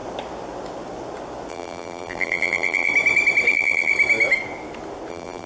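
Pileated woodpecker calling: a fast run of about two dozen loud, ringing notes, some ten a second, beginning a couple of seconds in and lasting a little over two seconds, growing louder as it goes.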